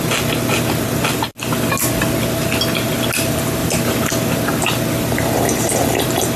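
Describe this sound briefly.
Crisp romaine lettuce leaf wrapped around chicken salad being bitten and chewed close to the microphone.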